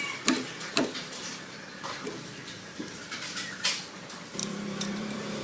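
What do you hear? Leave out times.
Scattered metal clinks and knocks of tools on metal.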